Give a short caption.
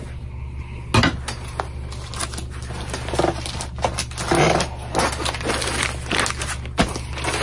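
Stack of vinyl LPs in plastic sleeves being moved and handled: irregular rustling and crinkling.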